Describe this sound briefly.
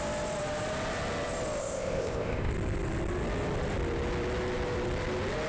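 Racing quadcopter's brushless motors and propellers whining, heard close up through the drone's onboard camera microphone over a constant rumble of motor and wind noise.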